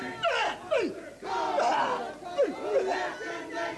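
Shouted cries from male Māori performers, each dropping steeply in pitch, several in quick succession about a second apart, with overlapping voices: the yells of a Māori wero (ceremonial challenge) to a visitor.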